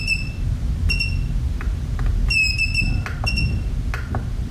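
Buzzer of a KSGER T12 soldering station giving a series of short high beeps as its rotary control knob is pressed and turned, some in quick runs of two or three, with faint clicks from the knob in between.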